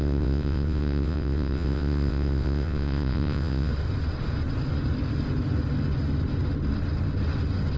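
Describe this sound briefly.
Ford Mustang GT's V8 exhaust running under way as the convertible cruises with the top down, its note stepping up and down a few times with throttle, over steady wind and road noise.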